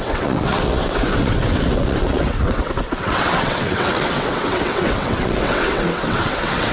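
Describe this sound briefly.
Wind rushing over the helmet or chest camera's microphone while skis scrape and carve through chopped-up snow on a steep descent, the rush swelling in uneven surges through the turns.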